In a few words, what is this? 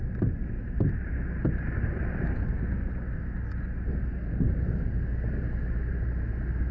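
fire hose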